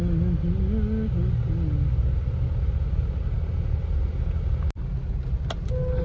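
Steady low rumble of a car driving, with a short, steady beep near the end.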